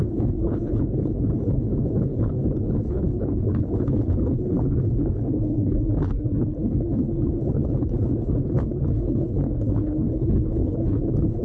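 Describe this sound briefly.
A Lego train locomotive's electric motor and gearing drone steadily, heard close up from a camera riding on the loco, with the pitch wavering slightly. Irregular clicks and rattles come from the wheels running over the plastic track joints.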